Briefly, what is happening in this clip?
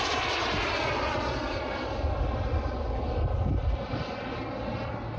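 Scale SAAB 35 Draken RC model jet flying past overhead: a steady rushing jet sound whose tone sweeps up and down as it passes, fading gradually as it flies away.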